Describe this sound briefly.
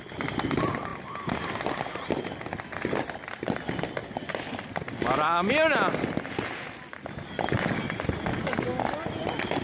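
Neighbourhood fireworks and firecrackers popping and crackling without a break, with voices in the background.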